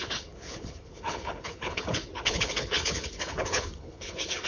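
Felt-tip marker drawing on sketchbook paper: a quick run of short, faint hissing strokes, coming thicker in the second half.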